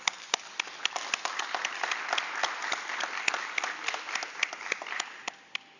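Applause from a small audience, the individual hand claps clearly separate, dying away near the end.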